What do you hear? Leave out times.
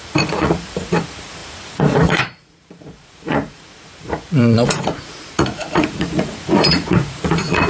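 Scattered metallic clinks and knocks of a spanner and a brass pipe T-fitting being handled and turned as the fitting is worked apart, with a couple of short muttered sounds from a man's voice.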